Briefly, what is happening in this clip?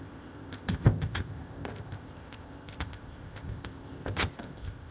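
A kick scooter's wheels rolling on a skatepark ramp: a faint low rumble broken by a few sharp clacks.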